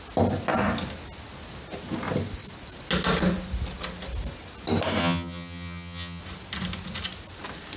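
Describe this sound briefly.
Hand wrench turning a brass fuel-line fitting on an MEP-802A generator's fuel tank.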